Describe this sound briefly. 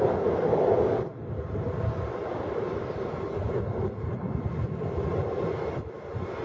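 Freight train of tank and hopper wagons passing close by, hauled by an electric locomotive.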